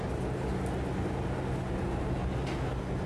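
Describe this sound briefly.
Steady low drone of a passenger ferry's engines running underway, heard from inside the passenger deck, with a couple of faint clicks.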